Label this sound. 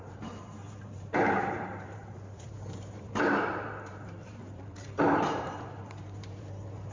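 hammer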